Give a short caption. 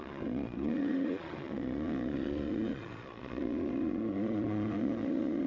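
Off-road motorcycle engine at racing speed, revving up and dropping off again and again as the rider accelerates, shifts and backs off.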